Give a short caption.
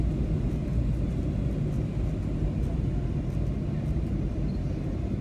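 Boeing 757-200 cabin noise while taxiing: a steady low rumble of the engines at taxi power and the aircraft rolling on the taxiway, heard from a window seat over the wing.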